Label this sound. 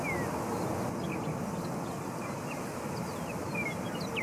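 bird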